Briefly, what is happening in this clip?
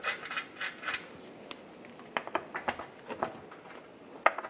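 Irregular light clinks, taps and knocks of metal bolts and a plastic underbody shield being handled as the bolts are threaded in by hand.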